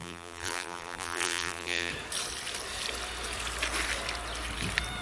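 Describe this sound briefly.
Water trickling and splashing as plants are watered.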